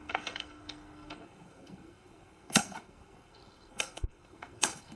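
Scattered sharp clicks and taps from handling amplifier parts: a capacitor circuit board lifted on its wires, and pliers working on the chassis wiring. The loudest click comes a little under three seconds in. A faint steady hum stops about one and a half seconds in.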